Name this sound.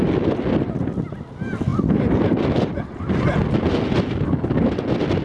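wind noise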